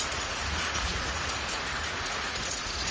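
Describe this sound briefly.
Steady rain falling, with scattered sharper drops ticking close by over a low rumble.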